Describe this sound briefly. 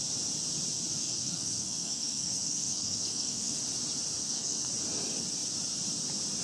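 Dense insect chorus: a steady, unbroken shrill buzzing.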